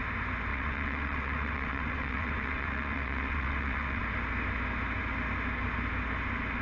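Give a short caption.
Single-engine light aircraft's piston engine and propeller droning steadily in cruise, heard inside the cockpit.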